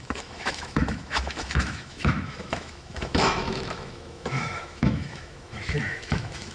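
Basketball bouncing on sport-court tiles: a handful of sharp thuds at irregular intervals as it is dribbled and bounces loose.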